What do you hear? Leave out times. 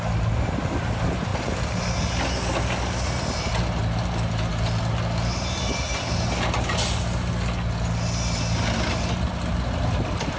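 Diesel engine of a Caterpillar hydraulic excavator running under load while it digs and loads dirt.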